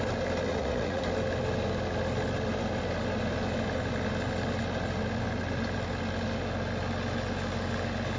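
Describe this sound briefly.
Kubota B2441 compact tractor's three-cylinder diesel engine running steadily while driving a PTO blower sprayer, a steady engine drone under the rushing air of the sprayer fan.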